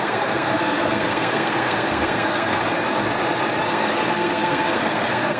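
Built-in burr grinder of a Lelit Anita PL042 espresso machine running steadily, grinding coffee beans into the portafilter basket; it cuts off near the end.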